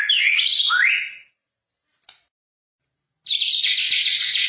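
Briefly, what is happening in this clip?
White-rumped shama (Medan murai batu) singing.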